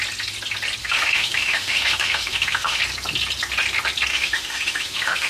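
Hot oil sizzling and crackling in a cast-iron skillet as egg rolls shallow-fry, a steady dense crackle.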